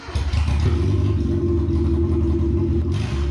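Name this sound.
car engine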